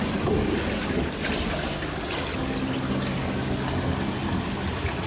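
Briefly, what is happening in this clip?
Pool water lapping and trickling over a steady low hum.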